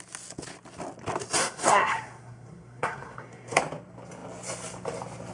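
Cardboard pin collection box being pried and torn open by hand: scattered scrapes, taps and clicks, with a longer scraping tear about one and a half seconds in and a couple of sharp clicks after it.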